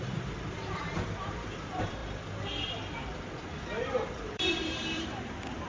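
Car engines idling with a steady low rumble, under indistinct voices, with a brief burst of higher-pitched noise near the end.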